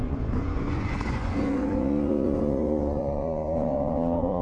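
Wind rumbling on the camera microphone of a mountain bike ridden at speed. About one and a half seconds in, steady sustained tones come in over the wind and change pitch in steps.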